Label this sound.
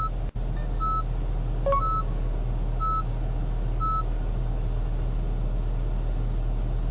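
reverse beeper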